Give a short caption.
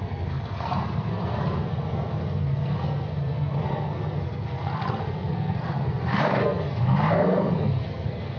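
Off-road tube-chassis rock buggy's engine revving in repeated bursts as it climbs a rocky hillside, its pitch rising and falling with the throttle.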